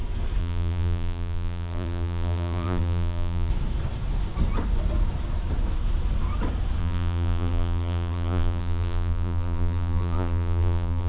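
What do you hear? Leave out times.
Steady, loud low rumble inside the cab of a Scania multi-axle coach at speed, with the hiss of tyres on a rain-soaked road and wind noise on the microphone.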